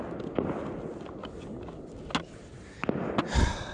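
Rifle shots fired into the river from the bank, about five at irregular intervals, two of them in quick succession about three seconds in, each with a short echo.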